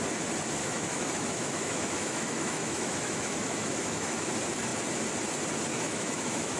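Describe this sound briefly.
A textile drying range machine running: a loud, steady mechanical noise with a strong hiss on top.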